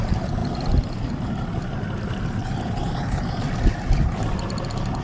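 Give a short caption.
Steady hum of a boat's motor under wind and water noise on an open deck, with a few short sharp knocks along the way.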